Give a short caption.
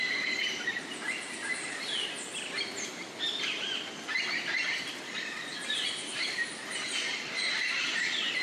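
A chorus of Costa Rican rainforest birds chirping and calling together, many overlapping short calls over a steady background hiss.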